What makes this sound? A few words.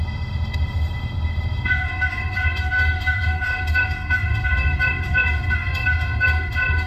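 train horn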